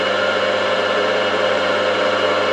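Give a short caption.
Milling machine running steadily with the edge finder turning in its spindle: an even mechanical whir with several constant tones from the motor and drive.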